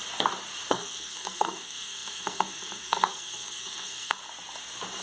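Chicken pieces sizzling as they fry in a pan, stirred with a utensil that clacks against the pan again and again, about once or twice a second.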